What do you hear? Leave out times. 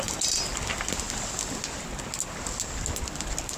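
Freshly lit wood fire burning hard in a small folding metal fire stand, crackling with irregular sharp snaps and pops.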